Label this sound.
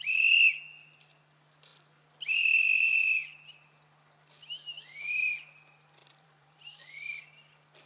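whistle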